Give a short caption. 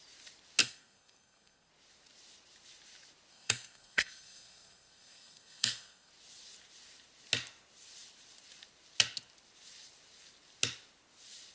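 Axe chopping into a standing conifer trunk with upswing strokes into the felling cut.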